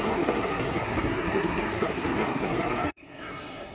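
Steady background noise, like a fan or room hum, that cuts off suddenly about three seconds in, followed by fainter ambient noise.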